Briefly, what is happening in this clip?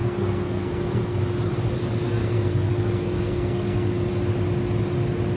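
600 W CO2 laser die-board cutter running while it cuts through thick plywood: a steady rushing roar with a steady hum underneath.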